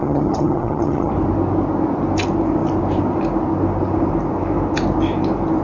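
A person eating with her fingers and chewing, with wet mouth sounds and several short sharp clicks, over a steady low hum.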